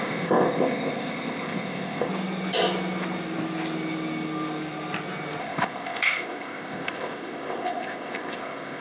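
Pine boards being handled on a table saw's top: a knock about half a second in, a louder knock near three seconds and a sharp click after six, over a steady low hum.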